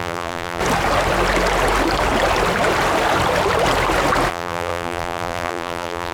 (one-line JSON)
{"title": "中路坑溪, 桃米里 Puli Township - Brook", "date": "2016-04-21 10:39:00", "description": "stream sound, Brook\nZoom H6 XY", "latitude": "23.94", "longitude": "120.92", "altitude": "490", "timezone": "Asia/Taipei"}